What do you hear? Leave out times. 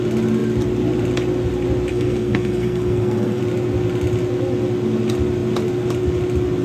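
Steady hum of a small motor, with a few faint, light clicks from a screwdriver working the screws near a laptop's hinge.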